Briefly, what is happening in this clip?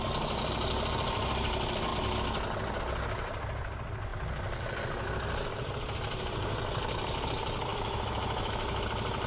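Heavy Kenworth rotator tow truck's diesel engine running as it crawls over rough ground.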